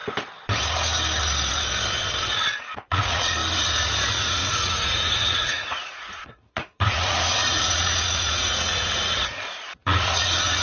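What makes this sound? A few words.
circular saw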